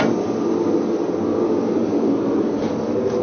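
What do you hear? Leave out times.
Blacksmith's coal forge running under its air blast: a steady rushing drone.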